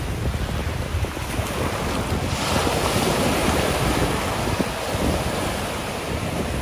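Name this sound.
ocean surf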